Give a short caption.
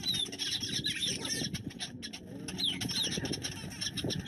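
Many small yellow birds chirping rapidly as they feed inside a safari Land Rover, short quick calls one after another over a low background rumble.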